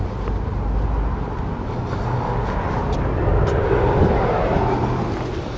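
Outdoor street noise: a steady low rumble of traffic, with a vehicle passing that swells and fades in the middle.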